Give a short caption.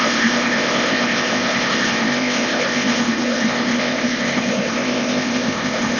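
Metal lathe running with its chuck spinning while the tool turns a taper on the workpiece.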